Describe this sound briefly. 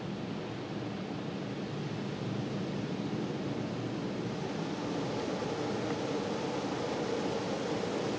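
Karcher Opti Wash 8000 car wash spraying water from its top nozzle bar onto the car, heard from inside the cabin as a steady rushing hiss.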